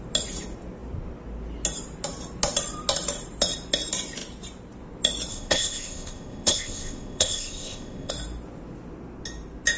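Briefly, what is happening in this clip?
A steel spoon scraping and clinking against steel vessels as chopped ingredients are spooned from a steel pot into a steel mixing bowl: a long run of quick scrapes and taps.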